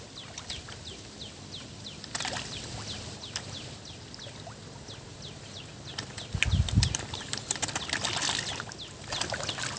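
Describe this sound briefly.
Catfish splashing and smacking at the pond surface as they take floating feed, in scattered clicks and splashes.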